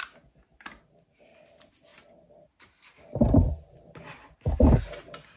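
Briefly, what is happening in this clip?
Handling noise from a Milwaukee M18 Fuel cordless circular saw being turned over and set down on cardboard.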